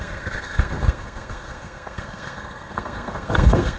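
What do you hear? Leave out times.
Hand work on a pellet mill's die and roll assembly.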